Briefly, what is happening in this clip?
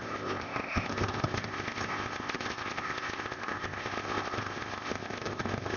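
Fireworks display: a dense, unbroken barrage of rapid bangs and crackling from exploding shells and firecrackers.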